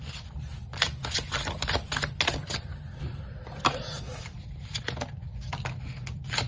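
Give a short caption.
A deck of oracle cards being shuffled by hand and dealt onto a wooden table: dense runs of quick crisp card clicks and riffling, broken by short pauses.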